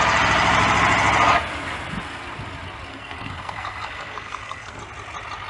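Loud rushing noise from heavy trucks that cuts off abruptly about one and a half seconds in, leaving a truck's diesel engine idling.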